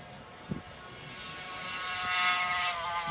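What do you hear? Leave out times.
A race car's engine passing on the hill-climb course.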